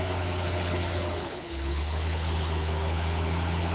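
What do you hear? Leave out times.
Diesel engine of an old Komatsu crawler bulldozer running steadily under load while pushing soil, a deep even drone with a faint whine that drifts in pitch.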